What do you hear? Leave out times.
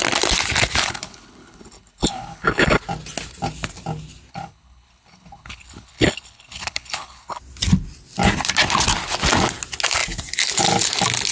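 Foil trading-card packs being torn open and crinkled, with the wrappers crackling in three long bouts and quieter rustling of cards being handled in between.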